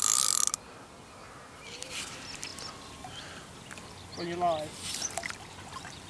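Fixed-spool carp reel being wound in while playing a hooked carp: a whirring with a thin steady whine that cuts off suddenly less than a second in. Then it is quiet, apart from a brief voice about four and a half seconds in.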